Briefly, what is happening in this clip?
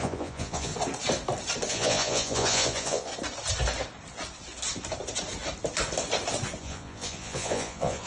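Labrador puppies at play: claws clicking and pattering on a laminate floor and scuffling in bedding, with small puppy whimpers and yips.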